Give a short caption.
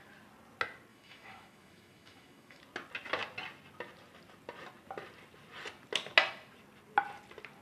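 A spatula scraping and knocking against a pan and an aluminium foil tray as creamy pasta is scooped and spread into the tray: a run of irregular clinks and taps, some with a short metallic ring.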